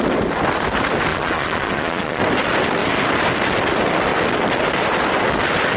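Strong wind buffeting the microphone: a loud, steady rush with a fluttering low rumble, as snow is blown across the ground.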